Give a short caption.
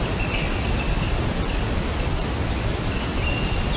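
Steady hiss from an outdoor nest-camera microphone.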